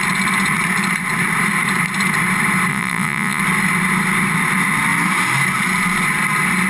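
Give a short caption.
Dirt-track race car's engine running hard under racing load, heard from on board the car: a loud, steady drone that barely rises or falls.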